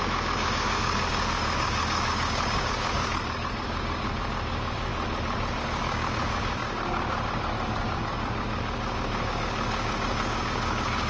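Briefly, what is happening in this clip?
International Harvester tractor diesel engine idling steadily.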